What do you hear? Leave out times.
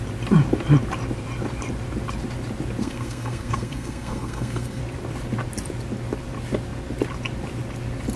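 A person chewing and eating, with scattered short clicks and smacks from mouth and fork. A steady low hum runs underneath.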